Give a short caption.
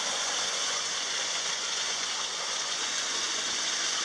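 A small waterfall's narrow spout pouring over rock close to the microphone: a loud, steady rush of falling, splashing water.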